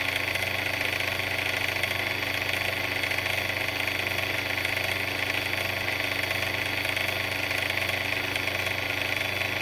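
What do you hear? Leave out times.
A big mixer running steadily with an even, unchanging mechanical drone.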